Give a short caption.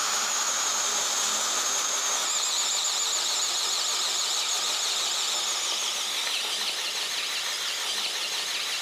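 Mollar MLR-CID20500-U cordless impact drill, a brushed-motor 18 V drill, boring into wood with a 40 mm spade bit.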